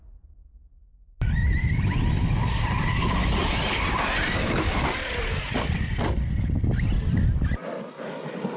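The fading end of a boom, then, about a second in, large brushless electric RC trucks driven hard on dirt cut in: the rising whine of their motors over tire and dirt noise, with a few sharp knocks around the middle.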